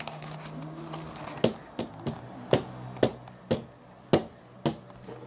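A small child's hands slapping the plastic lid of a kitchen bin: about eight sharp taps at uneven intervals, over a low steady hum.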